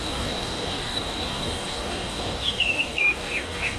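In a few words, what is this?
oriole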